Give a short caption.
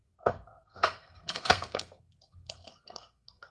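Hard plastic being handled close to the microphone: irregular clusters of sharp clicks, cracks and knocks.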